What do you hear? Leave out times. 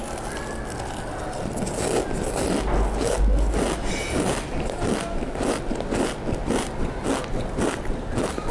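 Crisp potato chips being bitten and chewed up close.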